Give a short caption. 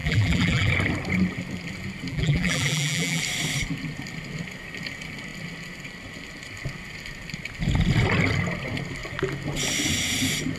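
Scuba diver breathing through a regulator, four slow breaths.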